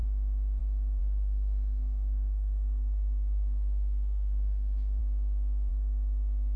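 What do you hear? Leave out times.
Steady low electrical hum, mains hum on the recording, unchanging throughout.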